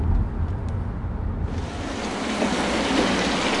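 A car's low engine and road rumble heard from inside the cabin, then about two seconds in, a sudden change to the hiss of a minivan's tyres on a wet street as it drives up.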